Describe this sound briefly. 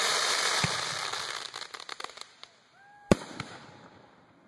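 Fireworks.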